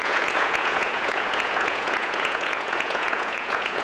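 Audience of a few dozen people applauding, many hands clapping at once in a steady patter.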